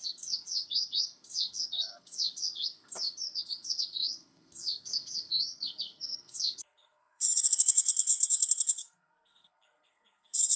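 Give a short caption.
Pleci (white-eye) singing.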